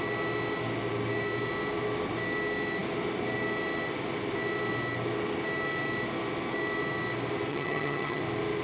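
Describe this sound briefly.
Articulating boom lift raising its work platform: its drive hums steadily while the motion alarm beeps at an even pace.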